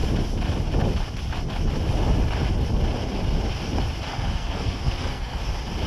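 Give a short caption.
Wind buffeting a skier's action-camera microphone on a downhill run, with the hiss of skis sliding over groomed snow.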